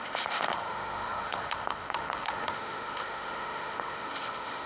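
A run of sharp, separate clicks from handling the spinning reel and rod, most of them about seven in quick succession in the middle, with one more faint click later on.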